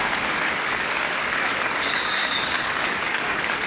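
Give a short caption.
Large concert audience applauding steadily.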